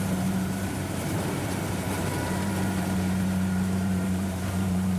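Kubota DC70 rice combine harvester's diesel engine running steadily as the machine cuts rice and crawls through soft, sticky paddy mud, a deep even drone.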